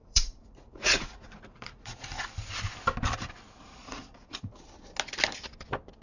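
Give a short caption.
Unboxing handling noise: a pocket knife slitting the tape on a cardboard box, with cardboard and paper tearing, rustling and scraping in irregular bursts and a couple of dull thumps early on. Later there are sparser light clicks and rustles as the packing is handled.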